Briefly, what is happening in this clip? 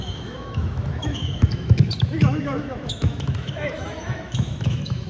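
A basketball bouncing on a hardwood gym floor, with runs of quick dribbles, under indistinct shouting from players and onlookers. It all echoes in a large gymnasium.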